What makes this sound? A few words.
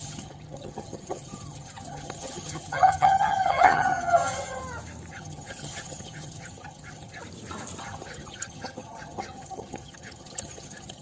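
chicken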